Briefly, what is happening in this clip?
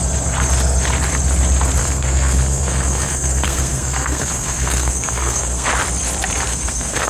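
Footsteps on a gravel and grass path.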